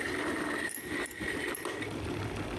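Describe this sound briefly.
Several small electric desk fans running at once with makeshift blades: motor hum with rattling and clicking from the blades and guards.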